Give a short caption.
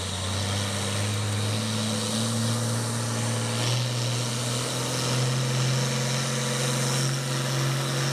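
International Harvester 1066 Turbo's six-cylinder turbo-diesel engine running flat out under the load of a pulling sled.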